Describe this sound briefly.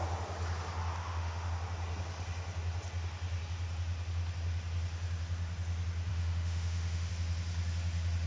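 Diesel freight locomotives approaching.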